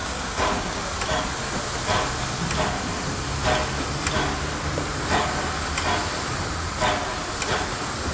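USATC S160 2-8-0 steam locomotive moving slowly, with a steady hiss of steam and soft beats a little more than once a second.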